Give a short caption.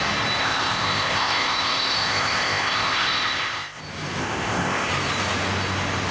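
Boeing 767-300 jet engines running at low taxi power as the airliner rolls along the ground: a steady jet rumble and hiss with a thin, high whine held on top.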